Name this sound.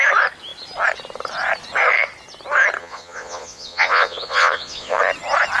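frog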